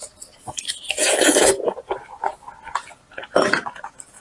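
Gloved hands tearing cooked meat and bone apart from a braised animal head, wet crunching and cracking, with chewing between. A long, loud tearing crunch about a second in and another sharp one a little after three and a half seconds.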